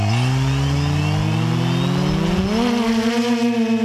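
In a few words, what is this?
quadcopter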